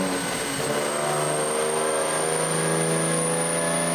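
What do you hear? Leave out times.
A 1994 Toyota Supra race car's turbocharged straight-six running on a chassis dyno. Its note shifts in steps, and a high whine climbs slowly in pitch throughout.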